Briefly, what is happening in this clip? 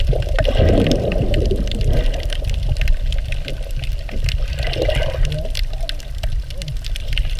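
Water moving around an underwater camera, heard muffled through its housing: sloshing and gurgling over a steady low rumble, with scattered sharp clicks.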